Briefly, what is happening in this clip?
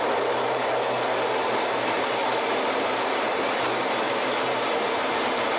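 Steady jet noise inside a Su-27 fighter's cockpit: engines running and air rushing past the canopy, loud and unbroken.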